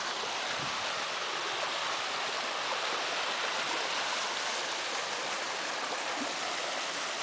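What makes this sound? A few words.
stream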